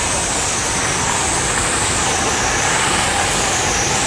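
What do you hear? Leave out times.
Outdoor woodland ambience.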